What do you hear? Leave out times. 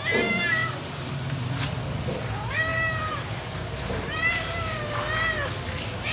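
Leopard cat meowing.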